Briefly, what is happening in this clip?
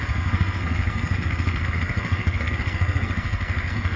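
Quad bike (ATV) engine running steadily at cruising speed while riding on a snowy road, with a few brief clicks and knocks from the machine.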